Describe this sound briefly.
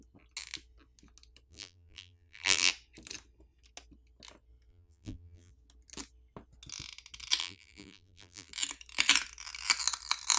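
A smartphone battery's adhesive being peeled away with its pull tab. First come scattered crackles and ticks.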